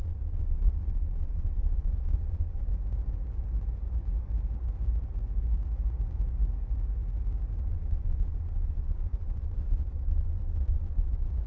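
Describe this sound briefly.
Car driving at road speed.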